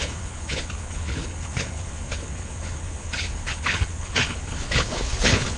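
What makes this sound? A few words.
rustling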